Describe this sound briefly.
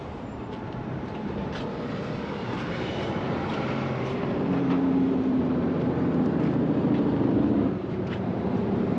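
Road traffic going by: engine hum and tyre noise from passing vehicles, with a few short knocks as a boxed fender is handled.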